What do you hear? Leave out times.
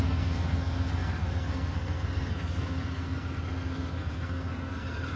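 Amtrak GE P42DC diesel locomotive hauling a passenger train, approaching and passing close by.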